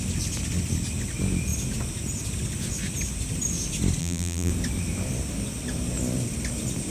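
Steady high-pitched drone of summer insects, with scattered short high chirps over it and a faint low rumble underneath.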